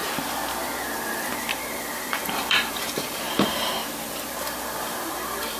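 A few short, sharp clicks and knocks from utensils and food being handled on a kitchen counter. They come in a brief cluster in the middle, two louder ones about a second apart, over a low steady room background.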